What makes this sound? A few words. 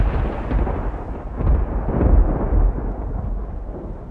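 thunder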